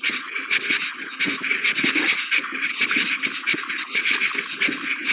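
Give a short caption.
Footsteps crunching on gravel: a continuous, irregular crackling scrape.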